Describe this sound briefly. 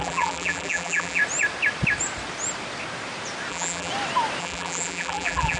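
Wild birds calling in a forest.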